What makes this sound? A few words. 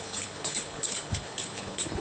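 fork on plate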